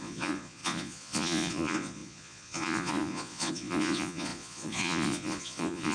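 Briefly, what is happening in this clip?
Pliers clicking and scraping on a stiff brass fitting on a plastic water pipe as it is worked round, in many irregular small strokes, with some water sound.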